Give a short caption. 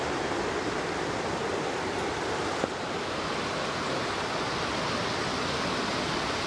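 Fast mountain creek rushing over rocks: a steady, loud, unbroken rush of water.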